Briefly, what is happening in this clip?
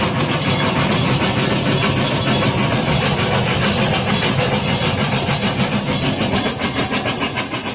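Toy train set running on its track.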